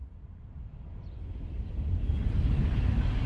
Soundscapes > Nature
A recording of a train passing by with birds in the background.
car, Field, ambience, recording, train, residential